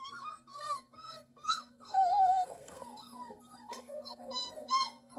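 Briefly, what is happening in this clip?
Three-week-old Redbone Coonhound puppies whimpering and squeaking in a rapid string of short, high cries.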